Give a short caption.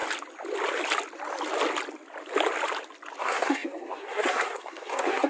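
Small waves lapping at the shoreline.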